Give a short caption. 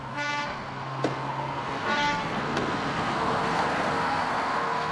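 Busy street traffic ambience.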